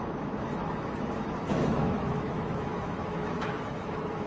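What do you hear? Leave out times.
An ALCK6140X1000 CNC lathe turning a metal bar.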